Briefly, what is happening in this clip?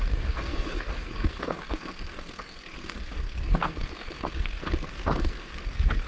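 Mountain bike descending a rocky dirt singletrack: a steady low rumble of the ride, broken by frequent sharp rattles and knocks as the bike rolls over stones.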